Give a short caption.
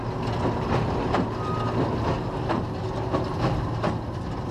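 Case IH Puma 180 tractor's diesel engine running steadily while it pulls a New Holland BB9070 large square baler in work.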